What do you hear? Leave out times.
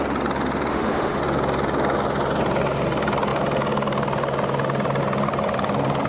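Single-engine Airbus AS350-type helicopter descending and hovering low to land close by: a loud, steady rotor beat with a high turbine whine.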